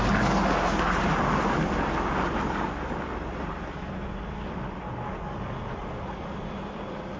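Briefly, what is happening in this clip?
Chevrolet Astro van running as it is driven.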